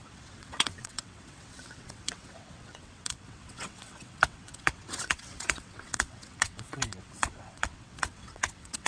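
Wood campfire crackling, with frequent sharp, irregular pops about two a second. Near the end comes one heavier knock, a hatchet striking into a stick of kindling.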